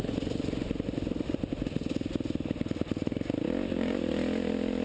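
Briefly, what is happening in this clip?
Off-road dirt bike engine heard up close from on board, revving up and falling off again and again as the rider works the throttle and shifts along a tight trail. Rattles and scrapes from the bike over rough ground and brush.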